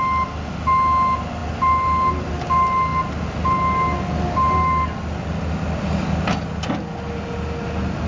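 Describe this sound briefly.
Cat 226B skid steer loader's diesel engine running as the machine drives and turns.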